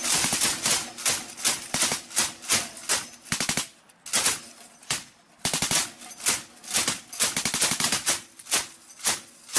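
Machine gun firing loud, rapid strings of shots, with short breaks about four and five and a half seconds in.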